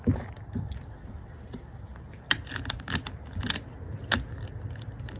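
A run of irregular sharp clicks and rattles, sparse at first and thicker from about two and a half seconds in, which is taken for someone trying to open the door.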